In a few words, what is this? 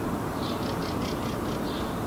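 songbird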